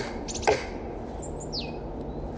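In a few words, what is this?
hatchet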